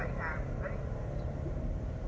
Speech > Solo speech
Dứa Hấu Long An Chính Đỏ Ngọt 7 Ngàn 1 Ký
Man sell water melon. Record use iPhone 7 Plus smart phone. 2024.11.28 07:33
business, sell, man, viet, fruit, voice, male